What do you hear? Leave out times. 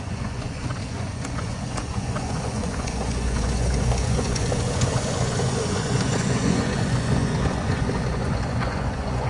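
Model train's coaches running over pointwork, with a rolling rumble and irregular clicks of wheels crossing rail joints and frogs.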